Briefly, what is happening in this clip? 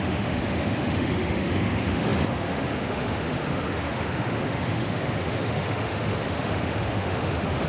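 Steady rush of water from a rocky stream's rapids and small cascade, a constant even hiss with no breaks.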